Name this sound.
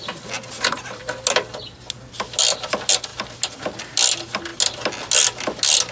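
ratchet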